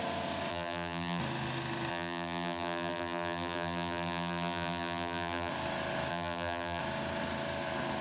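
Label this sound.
airboat engine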